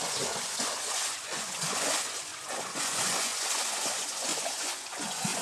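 Shallow pond water splashing and sloshing continuously as people wade through it knee-deep.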